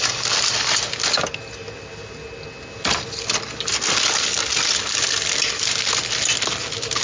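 Clear plastic bag around a plastic model kit's sprues and decal sheet crinkling as it is handled and pulled open, in two stretches with a quieter pause between. A single sharp click about two and a half seconds in.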